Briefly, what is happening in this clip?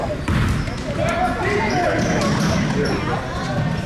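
Indoor gym sounds of a youth basketball game: spectators and players shouting and cheering without clear words, and a basketball bouncing on the hardwood floor.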